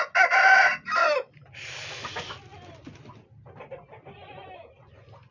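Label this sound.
rooster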